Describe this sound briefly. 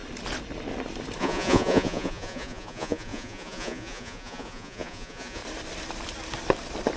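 Electric mountain bike riding over a frosty, leaf-covered forest trail: tyres rolling and crackling through dry leaves and frozen ground, with a steady rushing noise and knocks and rattles from the bike over bumps.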